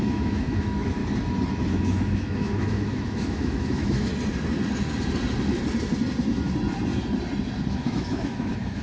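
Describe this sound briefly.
Freight train's covered hopper cars rolling past: a steady, loud rumble of steel wheels on rail with clickety-clack over the rail joints.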